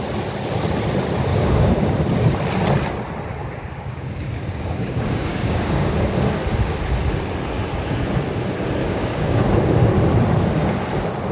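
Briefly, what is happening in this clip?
Sea waves breaking and washing up a beach.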